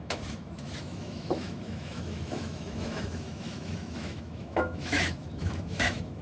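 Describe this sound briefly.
Steel plastering trowel scraping and smoothing cement mortar on a ceiling.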